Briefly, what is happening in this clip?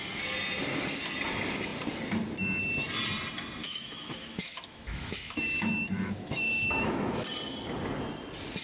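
Automatic nut spot welding machine cycling.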